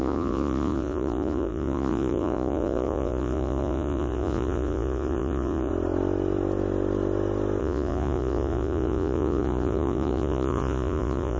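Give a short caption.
KTM 450 XC-F dirt bike's single-cylinder four-stroke engine running under load on a rough trail, its pitch rising and falling with the throttle.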